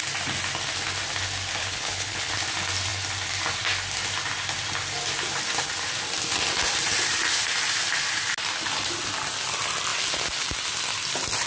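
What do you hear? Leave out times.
Pieces of a large fish head frying in a little oil in a stainless steel wok, a steady sizzling hiss with scattered pops.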